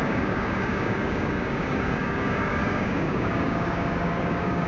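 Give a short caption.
Motorcycle engine running at highway speed under a heavy rush of wind over the microphone.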